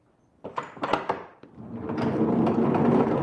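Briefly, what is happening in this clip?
A run of separate knocks and thunks from handling a plywood workshop cabinet and its fittings.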